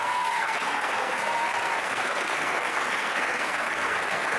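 Crowd in a hall applauding, a dense, steady clapping that holds throughout, with cheering voices heard over it in the first two seconds.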